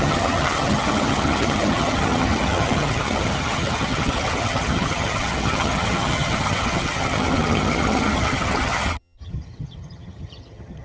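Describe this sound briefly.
Stream water rushing and splashing steadily over a low rock ledge.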